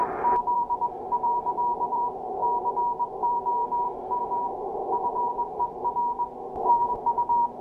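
Morse code (CW) signal heard through the Drake TR-4Cw transceiver's speaker: a single-pitched beep keyed in dots and dashes over a background of band static. It starts about half a second in, right after a wider voice-band signal cuts off.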